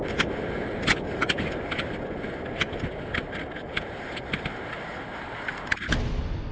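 Steady wind noise on a high-altitude payload camera's microphone, with many irregular clicks and rattles. About six seconds in, the sound breaks into a low hum as the camera fails in the extreme cold.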